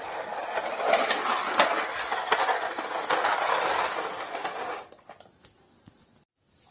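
Plastic toy excavator pushed by hand across a concrete floor, its plastic tracks clattering and rattling with many small clicks; the clatter stops about five seconds in.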